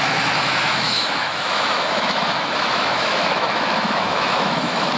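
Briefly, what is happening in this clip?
InterCity 125 High Speed Train passing close at speed.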